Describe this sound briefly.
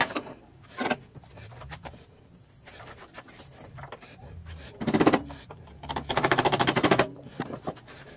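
Hand paint scraper dragged along a wooden board, stripping old paint in short, irregular scraping strokes with pauses between them.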